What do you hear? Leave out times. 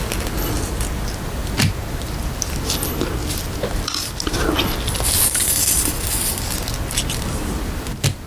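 Gloved hands tearing a whole leaf of spicy napa-cabbage kimchi into strips: wet squishing and tearing sounds, with a couple of sharp clicks.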